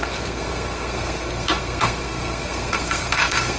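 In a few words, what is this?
kitchen utensils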